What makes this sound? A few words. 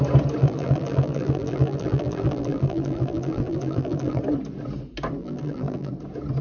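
sewing machine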